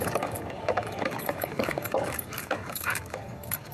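Irregular metallic jingling clicks with soft thumps, about two a second, like metal tags or keys shaking with movement and footfalls on dirt.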